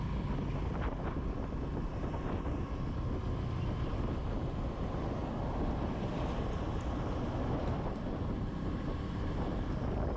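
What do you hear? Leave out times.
Wind rushing over the microphone of a motorcycle moving at speed, with engine and road noise as a steady rumble beneath.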